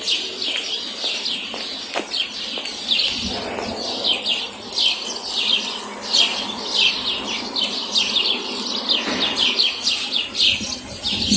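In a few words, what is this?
birds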